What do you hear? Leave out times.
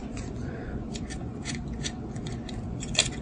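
The rotating bristle sweeping brush on a Corgi Toys Faun street sweeper die-cast model, with its metal pin and metal broom assembly, is being rubbed and turned by hand. It gives a quiet run of irregular scratchy clicks.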